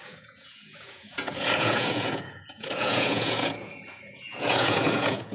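Thick frost inside a freezer being scraped off: three scraping strokes of about a second each, starting about a second in, after a quieter stretch of light rubbing.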